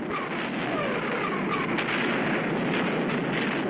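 Artillery fire: a continuous din of gun reports and blasts, with several short falling whistles in the first two seconds.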